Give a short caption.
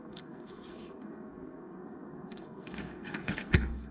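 Glossy magazine pages being turned and handled: crisp paper rustles and snaps, scattered early and bunched together later.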